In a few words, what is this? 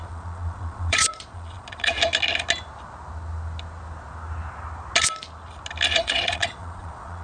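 air rifle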